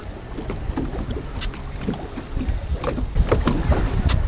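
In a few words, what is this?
wind noise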